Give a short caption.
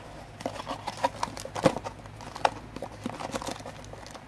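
Packaging being unwrapped and handled.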